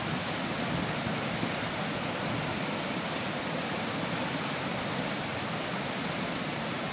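Floodwater rushing over a spillway and cascading down eroded rock ledges into churning rapids: a steady, unbroken rush of turbulent water.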